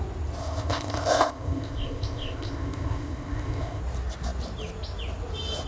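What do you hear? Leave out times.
Hands sowing tomato seeds into a pot of soil: soft rustling and handling of a small plastic cup.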